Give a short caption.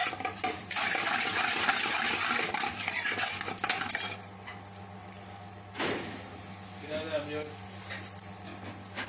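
Biryani rice frying in a metal pan, sizzling as it is tossed and stirred, with a metal spoon scraping and knocking against the pan.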